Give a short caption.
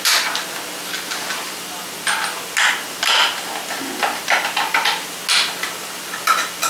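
Screwdriver driving metal screws by hand into a rifle stock's cover plate: a dozen or so irregular sharp clicks and short scrapes.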